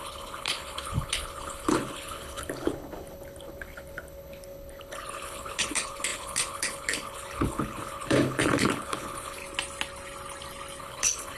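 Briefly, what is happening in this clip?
A toy kitchen faucet runs a thin stream of water into a plastic sink, coming on in stretches. Plastic toy fruit pieces and a toy knife click and clatter in quick runs, with a few louder knocks, over a faint steady hum.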